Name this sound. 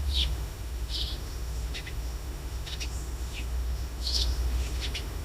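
songbird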